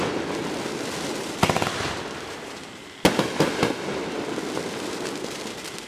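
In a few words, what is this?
fireworks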